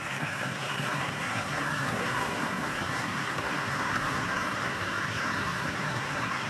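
Model diesel locomotive engine sound, running steadily, as played by a model train's sound system.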